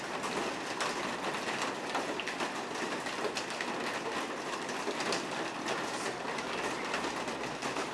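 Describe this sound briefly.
Steady rain hiss with many pattering drops, with a Class 66 diesel locomotive (two-stroke V12) approaching in the distance on the running line.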